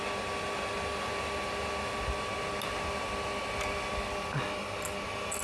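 Steady whirring hum of an Ender 3 3D printer's cooling fans, with a few light clicks as metal binder clips holding the print bed are handled.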